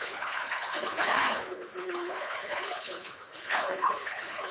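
Water running and splashing in the kitchen, unevenly, swelling and easing as it is used.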